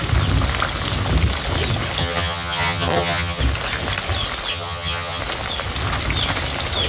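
Slices of root crop frying in bubbling dark syrup in a pan over a wood fire, with a metal spatula turning them now and then. An animal calls once about two and a half seconds in.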